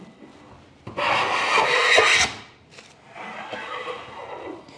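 Amazon Basics hand plane shaving along the edge of a black spruce board: one loud rasping stroke starting about a second in and lasting about a second and a half, then a second, quieter stroke.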